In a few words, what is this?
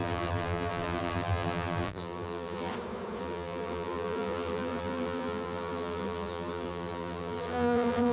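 bees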